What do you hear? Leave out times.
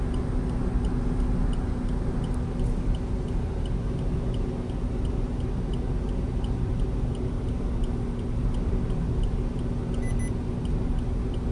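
Steady engine and road hum inside a moving car's cabin, with a small dashboard clock ticking evenly over it.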